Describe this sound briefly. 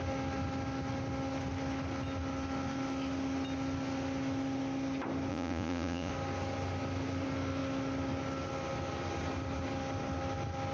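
Cargo ship's deck machinery running with a steady, constant-pitch drone and overtones.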